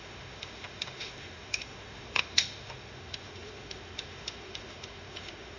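Screwdriver clicking and tapping against the metal of an automatic gearbox's exposed valve body: a scatter of sharp, light clicks, with two louder ones about two and a half seconds in, over a steady low background hum.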